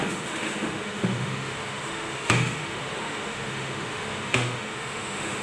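A serving plate set down on a table, then drinking glasses knocked down onto it: four sharp clinks spread over a few seconds, the loudest about two and a half seconds in. A steady low hum runs underneath.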